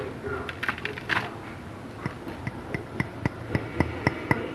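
Light tapping on a glass beaker to shake dried gold powder out onto paper on a pocket scale. A few scattered clicks about a second in, then a run of faint, even taps, about four a second.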